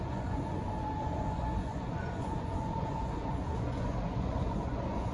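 Interior running noise of an SMRT C151C metro train (Kawasaki & CRRC Sifang) at speed: a steady low rumble of wheels on rail, with a faint high whine over it.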